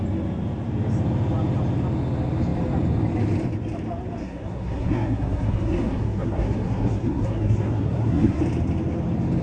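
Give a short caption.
Mercedes-Benz Citaro C2 Euro 6 city bus's diesel engine idling steadily while the bus stands stopped.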